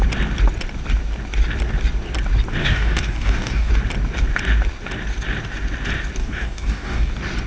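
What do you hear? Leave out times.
Hoofbeats of a grey pony being ridden along a grass and dirt track, in uneven repeated beats, with a steady low rumble of wind on the helmet-mounted microphone.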